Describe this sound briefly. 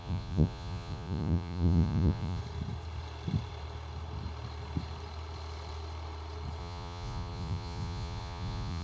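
Distant Fiat 480 tractor's three-cylinder diesel engine running steadily under load as it pulls a cultivator through the soil.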